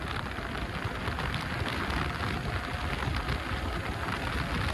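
Wind buffeting the microphone of a motorcycle riding at about 75 to 83 km/h and speeding up: a steady rushing noise that grows a little louder over the first two seconds.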